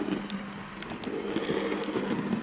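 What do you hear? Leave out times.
Dapol OO gauge LSWR B4 model tank locomotive running along the track: its electric motor and gears hum with a steady tone that wavers slightly, with occasional light clicks.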